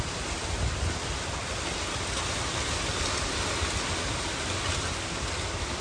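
Steady outdoor background noise: an even hiss with a low rumble underneath.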